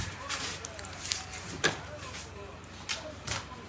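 Soft footsteps and a few scattered light knocks and clicks, with faint muffled voices underneath.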